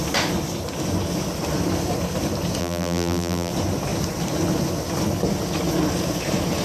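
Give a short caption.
Dishwasher running: water spraying and splashing inside the tub over a steady pump hum.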